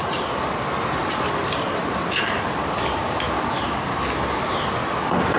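Light metallic clicks of the steel and friction plates of a Ford 8.8 limited-slip clutch pack being handled and separated by hand. Two louder clinks come close together near the end.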